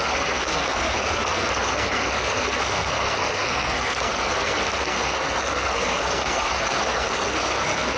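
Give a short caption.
Shallow rocky stream running over stones and small riffles: a steady rush of water.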